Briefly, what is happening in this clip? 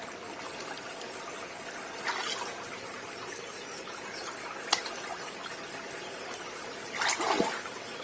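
Shallow stream water trickling steadily.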